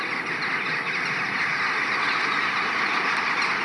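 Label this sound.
rook flock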